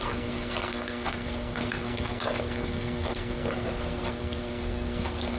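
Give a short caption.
A girl chewing a jelly bean: faint, scattered soft clicks of her mouth.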